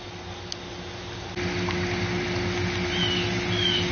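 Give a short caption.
A high, pulsing insect chorus.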